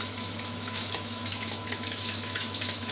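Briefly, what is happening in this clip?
Chicken wings deep-frying in hot oil in a wok, the oil sizzling steadily.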